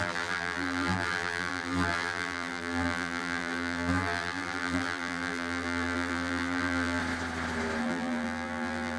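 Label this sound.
vehicle engine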